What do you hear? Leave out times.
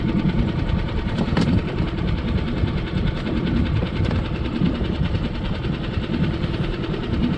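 Small outboard motor running steadily at slow trolling speed, with a few short, sharp clicks over it.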